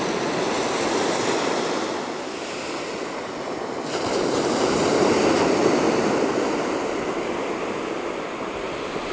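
Ocean surf breaking on a beach: a steady wash of waves that swells louder about three and a half seconds in as a bigger wave breaks, then eases back.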